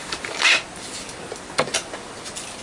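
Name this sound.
cordless drill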